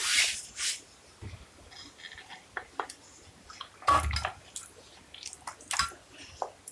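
Marinated chicken pieces tipped from a glass bowl into a nonstick pan, landing with one wet thud about four seconds in, followed by soft squishes and small clicks as the last pieces and masala slide out. A few soft brushing noises come before it.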